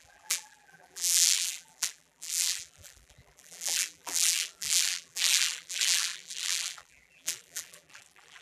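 Stiff grass broom sweeping standing water across a wet floor: repeated scratchy swishes, about two strokes a second through the middle, after a quieter pause near the start.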